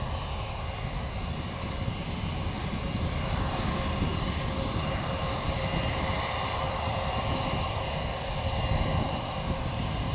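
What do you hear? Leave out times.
Boeing 737 MAX 8's CFM LEAP-1B turbofans at takeoff thrust as the jet rolls down the runway, lifts off and climbs away.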